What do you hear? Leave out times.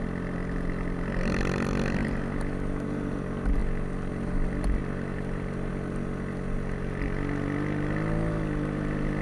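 Snowbike (a dirt bike fitted with a rear track and front ski) engine running at a fairly steady speed while riding through snow.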